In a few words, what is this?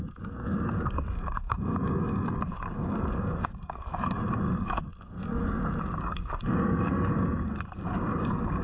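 underwater water noise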